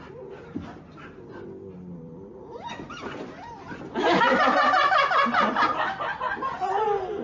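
A puppy's loud, high-pitched, wavering yelp-howl that breaks out about three and a half seconds in, as one puppy paws at another, lasts about three seconds and tails off lower near the end.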